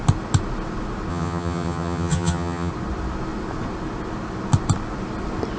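Computer mouse clicking: three pairs of short clicks spaced a couple of seconds apart, over faint room tone.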